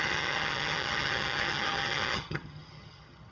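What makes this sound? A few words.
torch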